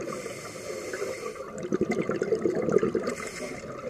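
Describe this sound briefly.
Scuba breathing through a regulator underwater, picked up inside a camera's waterproof housing.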